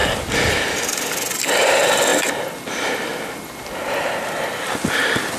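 A person breathing close to the microphone: three soft breaths about two seconds apart, with a small click near the middle.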